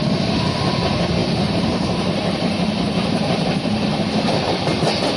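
Steady rumble of a train running along the track at speed, wheels on the rails, heard from inside a moving coach.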